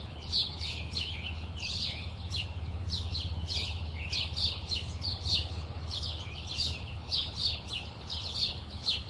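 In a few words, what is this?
birds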